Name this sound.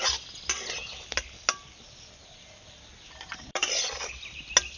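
spatula scraping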